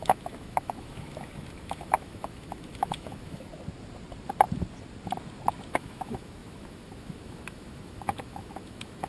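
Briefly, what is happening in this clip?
Underwater ambience picked up through a camera's waterproof housing.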